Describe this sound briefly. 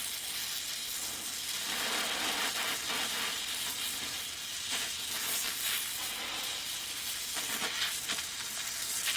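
Oxy-acetylene welding torch flame hissing steadily on steel plate.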